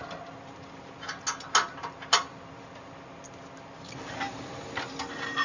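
Steady low hum of the drill rig's engine, with a handful of sharp metal clanks about a second in and a few more near the end as the hydraulic pipe spinner and steel well casing are handled.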